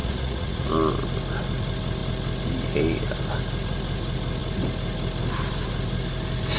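Vehicle engine idling with a steady low hum, heard from inside the cab, with a sharp click about six and a half seconds in.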